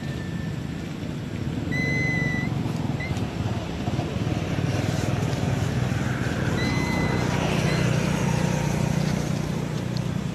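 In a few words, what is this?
engine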